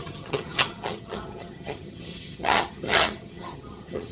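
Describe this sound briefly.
Clothes and hangers being handled on a rack: scattered fabric rustles and light clicks.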